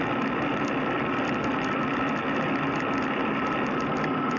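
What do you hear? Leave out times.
Steady rush of wind and road noise from riding downhill at speed, with a constant high tone running through it and a fine crackle on top.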